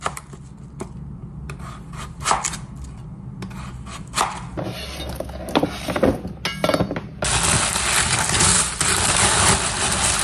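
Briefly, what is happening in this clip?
Kitchen handling sounds: scattered knocks and clicks.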